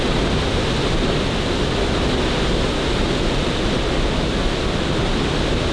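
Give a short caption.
Steady roar of a large waterfall in heavy flow, its falling water an even rushing noise with no let-up.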